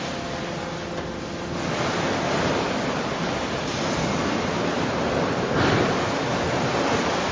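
Guillotine roll cutter and its roller conveyor running: a steady, dense rushing machine noise. A humming tone stops about one and a half seconds in, the noise grows louder, and it peaks briefly about five and a half seconds in.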